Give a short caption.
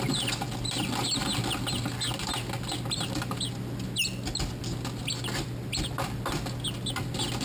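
Silkie chicks a few days old peeping, many short high chirps from several birds at once, mixed with light taps and scratching on the brooder floor.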